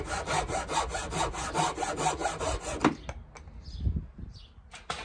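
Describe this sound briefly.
Japanese pull saw crosscutting a red oak board to length.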